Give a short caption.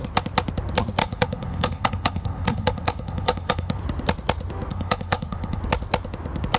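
Drumsticks striking a drum practice pad in steady alternating single strokes, a fast even stream of sharp taps.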